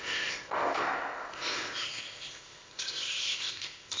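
Two sharp knocks about a second in, then a metal whisk clinking and scraping against a steel pot as liquid soup is stirred.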